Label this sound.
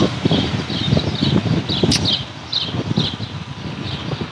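wind noise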